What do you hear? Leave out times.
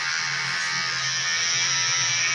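Electric hair clipper running with a steady buzz as it is moved over the scalp, shaving the hair short.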